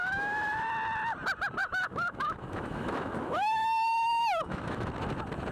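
Roller coaster riders screaming over rushing wind and the noise of the moving train. A long scream is followed by a quick run of short yelps, and then another long, high scream about halfway through.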